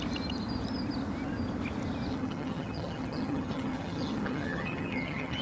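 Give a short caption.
Outdoor ambience: small birds chirping on and off over a steady low rumble, with a few faint clicks.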